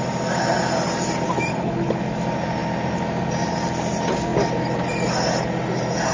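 John Deere compact tractor's diesel engine running steadily while the backhoe's hydraulics swing the boom side to side.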